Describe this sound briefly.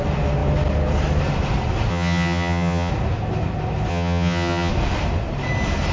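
Scania K230UB bus's five-cylinder diesel engine running under way, heard from inside the cabin.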